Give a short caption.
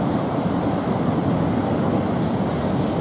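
Ocean surf: waves breaking and washing up a sandy beach in a steady rush that swells and eases.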